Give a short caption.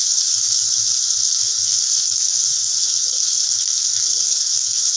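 Chopped onions and green chillies sizzling in hot oil in a kadai: a steady frying hiss with fine crackling.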